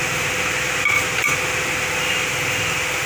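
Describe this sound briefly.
A few sharp pops from mustard seeds starting to crackle in hot oil in a small aluminium pressure cooker.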